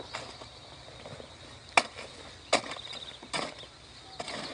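Steel hoe blade striking and biting into the soil as planting holes are dug for cassava: several separate blows at irregular intervals, the loudest about two seconds in. Insects trill faintly and steadily behind.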